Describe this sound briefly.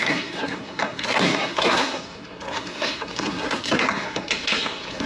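Irregular clacks, rattles and rasps as ribbon cables and their connectors are tugged and worked loose from an old Nortel PBX telecom cabinet.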